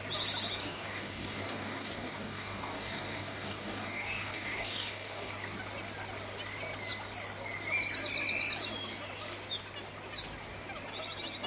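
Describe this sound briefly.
Birdsong.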